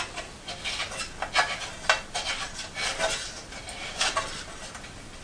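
Light metallic clicks and scrapes as the fuel-tank screw cap at the back of a Desca sheet-steel spirit stove is turned and the stove is handled.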